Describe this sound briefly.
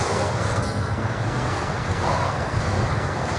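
Double-stack intermodal container train's well cars rolling past close by: a steady rumble of steel wheels on rail, broken by many sharp clicks and clacks as the wheels pass over rail joints.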